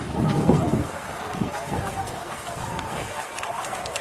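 Muffled hoofbeats of a pair of ponies trotting on snow as they pull a sleigh, with a voice talking over them in the first second.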